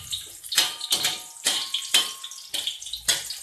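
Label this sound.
stir-frying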